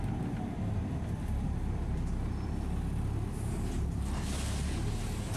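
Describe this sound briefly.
Volvo B7RLE single-deck bus with ZF automatic gearbox heard from inside the cabin while driving: a steady engine and drivetrain rumble.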